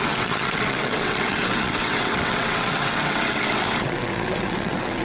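Boat motor running steadily at trolling speed, about two miles an hour. The hiss above the hum drops away suddenly about four seconds in.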